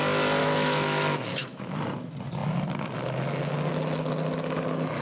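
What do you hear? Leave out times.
Drag car doing a burnout.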